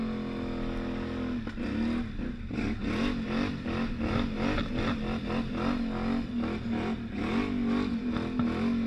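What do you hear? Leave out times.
ATV engine revving up and down as it is ridden in deep snow, its pitch rising and falling again and again over a steady drone.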